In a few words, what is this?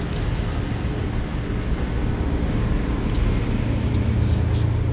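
rumble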